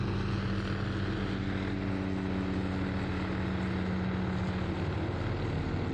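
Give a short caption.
MD 500-series police helicopter flying low overhead: steady rotor beat and turbine drone. Its tones slide up and down in pitch, with a sweeping, phasing quality as it moves across the sky.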